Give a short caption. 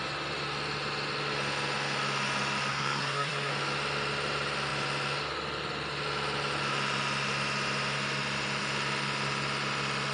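Excavator's diesel engine idling steadily.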